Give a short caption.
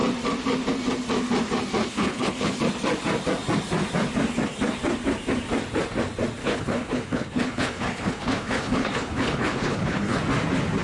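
Steam locomotive No. 75029, a BR Standard Class 4 4-6-0, working a passenger train past at close range.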